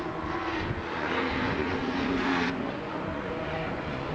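Racing motorcycle engines running at high revs out on the circuit, several machines heard at once as a steady blend of engine notes. The sound changes abruptly about two and a half seconds in.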